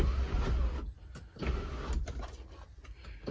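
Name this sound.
sunroof motor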